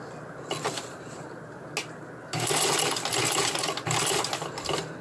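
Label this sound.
sewing machine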